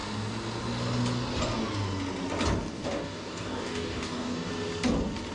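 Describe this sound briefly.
Electric winch on the log trailer running under load, reeling in its cable to drag a log up to the log arch.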